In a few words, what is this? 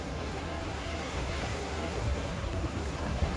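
waves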